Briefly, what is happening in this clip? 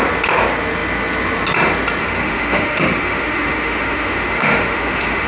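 Screwdriver clicking and knocking against a plastic push-button box as it is screwed to the wall: about six sharp, irregular knocks.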